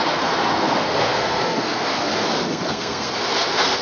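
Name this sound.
jet airliner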